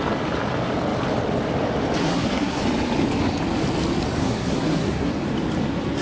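Electric tram running: a steady, loud rail-vehicle noise, heavier in the low end, that turns hissier about one and a half seconds in, with a few faint clicks near the end.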